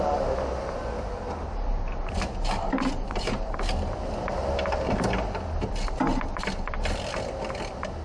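Metal hand tools clicking and clinking against engine parts while a wrench with an extension is worked in an engine bay, with two sharper knocks about two and a half and five and a half seconds in, over a steady low hum.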